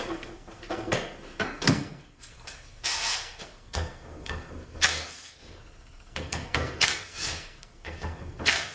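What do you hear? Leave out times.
Cordless impact driver run in a dozen or so short bursts, backing out the bolts that hold an automatic transmission's oil pump halves together.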